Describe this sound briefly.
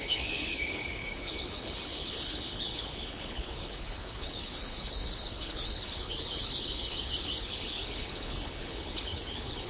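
Birds singing.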